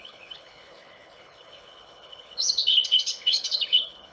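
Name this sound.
parrot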